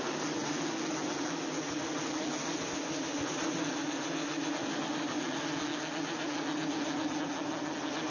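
Many Yamaha RX-King two-stroke single-cylinder motorcycles running and revving together, blending into one loud, steady, buzzing din with no break.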